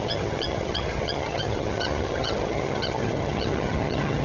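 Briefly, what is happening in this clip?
A flock of flamingos calling with goose-like honks.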